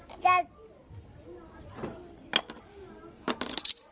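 A toddler's brief high-pitched vocal sound about half a second in, over the soft murmur of other children's voices, with a few sharp clacks near the end from the wooden toy being handled.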